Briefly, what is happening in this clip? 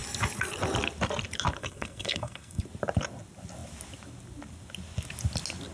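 Close-miked chewing of raw seafood sashimi.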